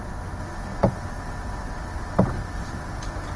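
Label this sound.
clicks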